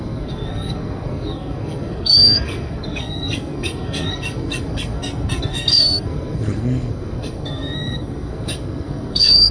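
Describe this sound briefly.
Killdeer calling: a string of faint, short, high peeps.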